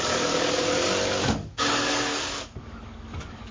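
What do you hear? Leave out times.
Cordless drill running under load as it drives screws into a wooden rafter.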